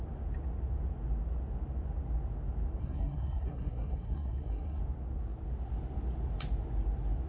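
Steady low rumble with a few light clicks, and one sharper click about two-thirds of the way through.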